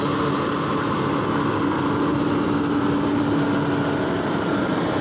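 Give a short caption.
New Holland CR combine harvester running steadily while cutting wheat and unloading grain, with a John Deere tractor running alongside; a constant engine and machinery drone that grows gradually louder as the machines approach.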